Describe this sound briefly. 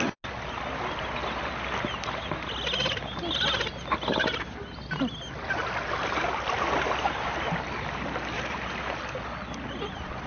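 Penguin colony calling: a dense chorus of short, high chirping calls.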